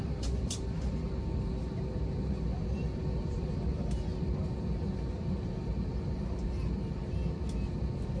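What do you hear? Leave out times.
Airbus A320 cabin noise while taxiing: the steady low rumble of the jet engines near idle, with a whine that slowly falls in pitch.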